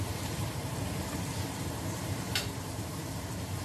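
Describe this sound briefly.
Fish frying in hot oil in a wok, a steady sizzle, with a few sharp clicks of a metal spatula against the pan as the fried fish are lifted out.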